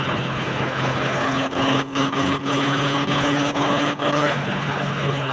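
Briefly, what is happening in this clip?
Porsche 996 Cup race car's flat-six engine running hard at high revs, heard from inside the cockpit.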